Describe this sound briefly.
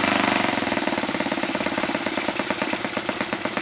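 O.S. 155 FS-a single-cylinder four-stroke glow engine turning an APC 17x8 propeller on a test stand, warming up under manual throttle.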